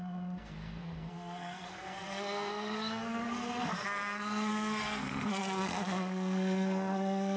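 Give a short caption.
Several R5 rally cars, among them a Skoda Fabia and a Ford Fiesta, passing flat out, their turbocharged four-cylinder engines held at high revs with sudden drops in pitch at each upshift.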